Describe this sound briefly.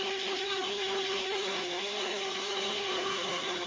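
Electric hand mixer running at one steady speed, its motor giving a constant, even whine as the beater whips thickened body butter.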